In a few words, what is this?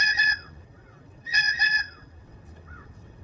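blue jay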